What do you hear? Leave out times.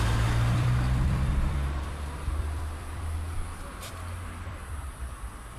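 A motor vehicle driving past.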